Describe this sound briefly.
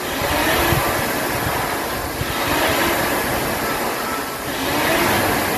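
Air rowing machine's fan flywheel whooshing with each stroke.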